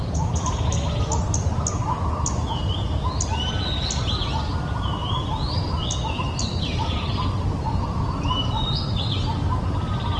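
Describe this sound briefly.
Wild birds chirping and calling continuously, many short, quick sweeping notes overlapping from several birds, over a steady low outdoor rumble.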